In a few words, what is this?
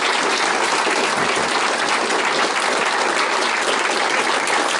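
applause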